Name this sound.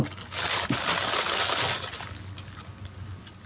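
plastic bag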